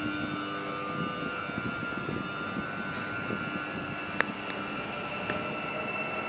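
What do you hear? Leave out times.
Hyundai Rotem HRCS2 electric train moving past along a platform: the wheels run on the rails and steady high whines carry throughout.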